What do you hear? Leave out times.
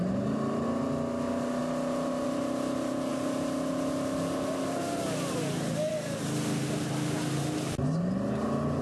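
Motorboat engine revving up.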